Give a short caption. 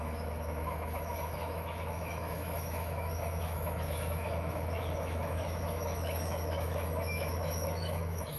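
Komatsu crawler bulldozer's diesel engine running steadily under load, with its steel tracks clanking as the blade pushes dirt and stone.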